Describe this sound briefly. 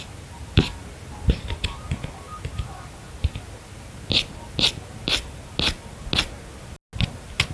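Fingers tapping a smartphone's touchscreen.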